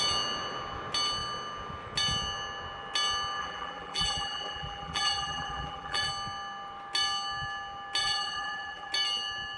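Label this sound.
crossing bell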